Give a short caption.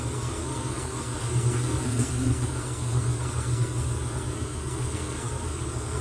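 TCL TWF75-P60 direct-drive inverter front-load washing machine running steadily at speed in its final spin, its drum and motor giving a deep, even hum.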